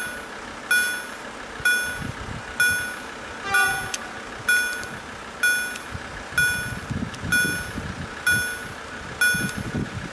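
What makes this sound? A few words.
level crossing signal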